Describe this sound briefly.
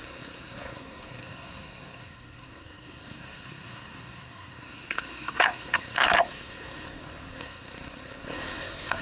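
Honda four-stroke single-cylinder trail bike engine running steadily at moderate revs while riding a rough dirt trail, with clattering from the bike.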